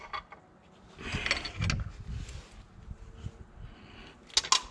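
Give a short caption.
Hands and tools working around a diesel truck engine.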